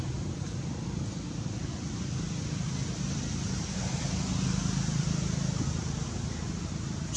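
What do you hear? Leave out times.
A steady low motor hum, like an engine running nearby.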